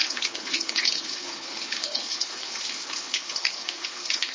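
Battered chicken feet deep-frying in hot oil in a wok: a steady sizzle with many sharp crackling pops.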